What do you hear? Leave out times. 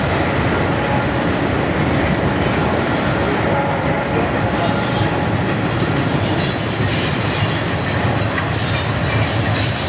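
Freight cars of a Norfolk Southern manifest train rolling past: a steady rumble of steel wheels on the rails.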